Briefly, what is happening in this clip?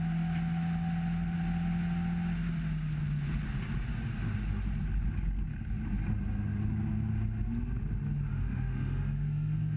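Race car engine at racing speed, heard from the open cockpit.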